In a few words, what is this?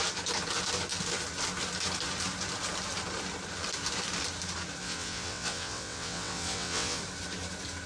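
plastic bag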